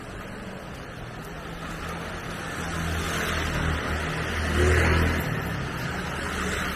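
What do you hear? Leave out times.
Street traffic.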